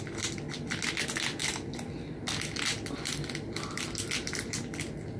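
Crinkling and crackling of a small plastic toy wrapper being handled and opened, an irregular run of small crackles.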